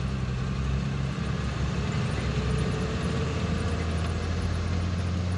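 Vehicle engine running steadily with a low drone, heard from aboard the moving vehicle along with road and wind noise.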